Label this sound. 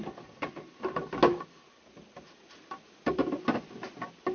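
knocks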